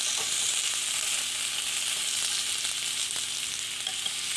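Vegetables sizzling on the grill plate of a Starfrit Rock smokeless electric indoor grill: a steady hiss, with a few light clicks of metal tongs turning the asparagus.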